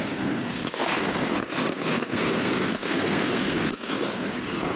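A volley of shotgun shots from hunters on a distant dike, about eight sharp reports in irregular quick succession: long-range shooting at a flock of ducks passing high overhead.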